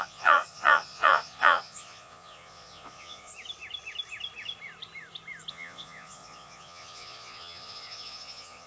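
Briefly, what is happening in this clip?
Rio Grande wild turkey toms gobbling.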